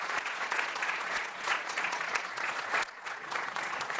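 Audience applauding: dense, continuous clapping from many hands, dipping briefly about three seconds in.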